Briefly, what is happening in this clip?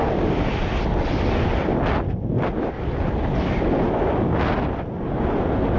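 A vehicle at speed.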